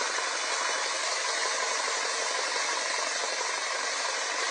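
A power tool running steadily, a dense even noise that holds the same level throughout.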